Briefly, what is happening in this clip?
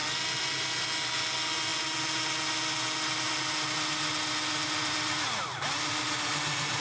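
Power drill with a spade bit boring into a wooden board.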